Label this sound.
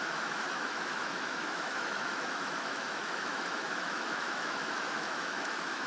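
rain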